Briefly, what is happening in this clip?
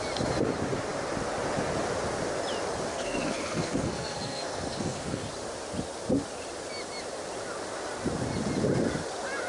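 Many short bird calls over a steady outdoor hiss, with scattered soft knocks.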